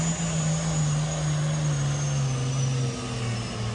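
Truck engine running hard while dragging a pulling sled, its revs sinking steadily through the pull, with a faint high whine falling in pitch along with it.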